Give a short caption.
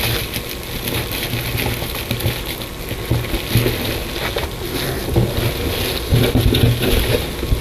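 Handling noise from the model rocket's box being picked up and moved: soft rustling with scattered light taps and knocks.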